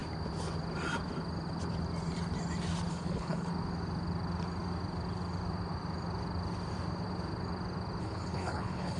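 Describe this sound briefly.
Steady high-pitched insect trill, with a low hum beneath.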